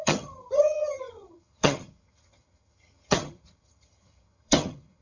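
A wooden board strikes a wall panel four times, about one and a half seconds apart. Each hit is a sharp thwack. A child's drawn-out shout rises and falls just after the first strike.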